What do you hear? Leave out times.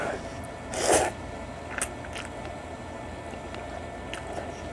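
A person eating spicy carbonara instant noodles.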